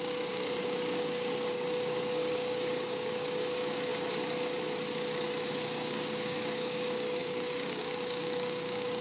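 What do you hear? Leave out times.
Hurricane 314 stand-on leaf blower running steadily, its engine and fan making a continuous drone with a strong steady whine.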